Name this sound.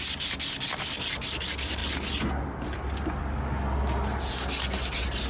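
sandpaper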